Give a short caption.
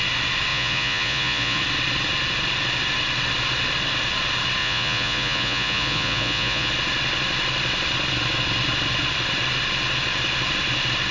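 Bell 430 helicopter's twin turboshaft engines and rotor running steadily: a constant high turbine whine over a low drone, with no change in power.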